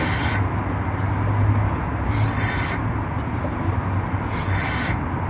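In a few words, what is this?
car engine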